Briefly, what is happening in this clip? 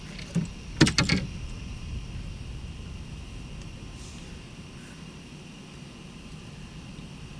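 Steady night ambience aboard a small fishing boat.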